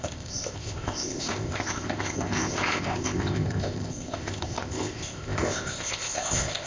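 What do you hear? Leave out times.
Pit bull puppies eating dry kibble, with irregular crunching, licking and clicks of teeth and tongue against an aluminium bowl.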